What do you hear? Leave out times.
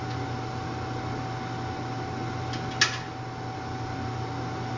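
Computer parts and case being handled during assembly: a few scattered sharp clicks and knocks.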